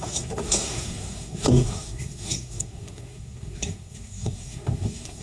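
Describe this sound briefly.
Irregular clicks, taps and light scrapes of a spin-on filter cartridge being handled and screwed onto its mount on the engine.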